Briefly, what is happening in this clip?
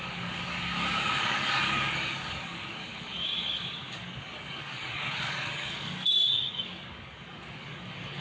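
Road traffic passing, swelling and fading, over a low steady hum.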